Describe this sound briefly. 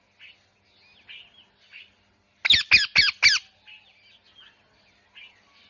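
Peafowl giving loud, harsh calls: three short bursts of about six quick notes each, with single calls between them. Underneath, small birds chirp steadily.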